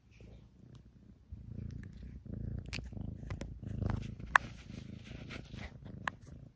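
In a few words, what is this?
cat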